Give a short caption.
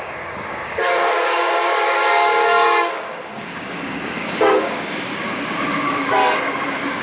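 Freight train locomotive horn sounding four long blasts as the train approaches.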